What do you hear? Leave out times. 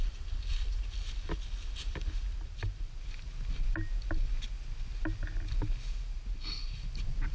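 Hiking footsteps crunching through dry fallen leaves on a rocky trail, with irregular sharp clicks of trekking-pole tips striking rock.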